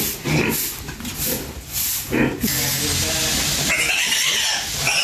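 A group of young piglets grunting and squealing in a concrete pen as they are grabbed at. For the first half the noise comes in short, quick pulses; from about halfway a steady hiss runs under it.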